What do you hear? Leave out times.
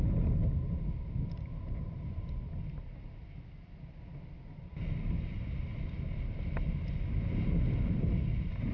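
Wind buffeting the microphone of a camera mounted on a kite in flight.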